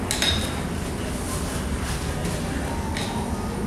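A metal fork clinks once against a plate with a brief ringing, followed by a fainter tap about three seconds in.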